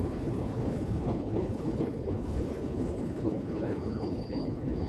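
Passenger train coaches rolling along the platform track: a steady rumble and clatter of steel wheels on the rails, with a faint high wheel squeal about four seconds in.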